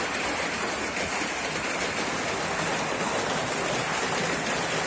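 Heavy rain and hail falling on a yard, a steady dense hiss of drops.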